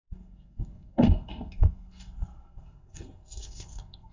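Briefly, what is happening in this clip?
Engine oil dipstick being pulled and pushed back into its tube to check the level: a few sharp clicks and knocks.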